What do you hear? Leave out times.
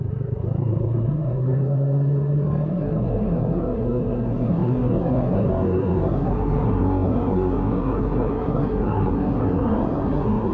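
Kymco Downtown 350i scooter's single-cylinder engine through its stock exhaust, heard from the rider's seat.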